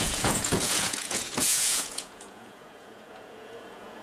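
A person crashing into a stacked cardboard box, folded duvet, pillow and suitcase and knocking them over onto bedding on the floor: a jumble of thuds and rustling that dies down about two seconds in.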